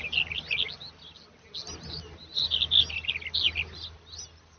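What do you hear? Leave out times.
Common babbler nestlings begging at the nest while being fed: faint bursts of rapid, high chattering calls that come and go.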